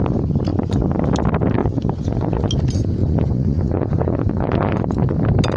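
Metal spoons clinking lightly and irregularly against plates and a cooking pot during a meal, over a steady low rumble of wind on the microphone.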